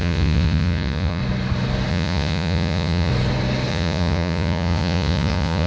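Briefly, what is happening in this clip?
Distant tractor's diesel engine running steadily under load while plowing, a low even drone.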